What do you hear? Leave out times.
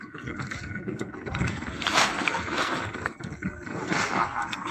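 Sea water sloshing and gurgling against the hull of a small boat, with a few short knocks now and then.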